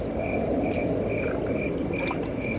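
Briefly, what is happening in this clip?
Outdoor night ambience: a steady low drone.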